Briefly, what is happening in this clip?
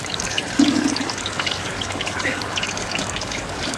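Whole red bananas, skins on, deep-frying in a black iron kadai of hot oil: a steady sizzle full of dense, fine crackling.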